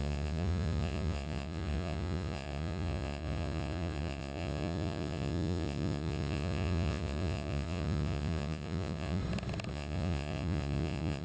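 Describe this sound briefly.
Motorcycle engine heard from on board the bike.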